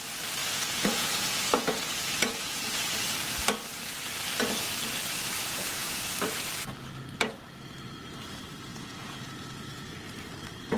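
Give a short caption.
Scrambled eggs with spinach and tomato sizzling in a stainless steel frying pan while being stirred with a wooden spatula.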